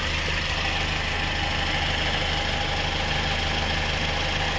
Sound effects > Other mechanisms, engines, machines
clip auto (15)
Toyota, Avensis, Auto